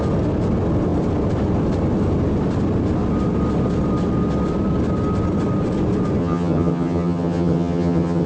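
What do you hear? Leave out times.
The four Wright R-1820 Cyclone radial engines of a B-17 Flying Fortress running steadily, heard loud from inside the fuselage as the bomber taxis.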